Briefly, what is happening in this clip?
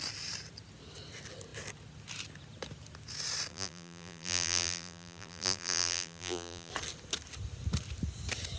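Sidewalk chalk scraping over a hard ground surface in short, irregular drawing strokes, with light clicks and taps in between.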